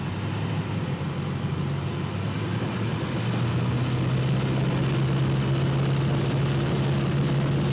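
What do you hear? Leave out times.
Light aircraft's engine and propeller droning steadily, heard from inside the cabin together with rushing air noise.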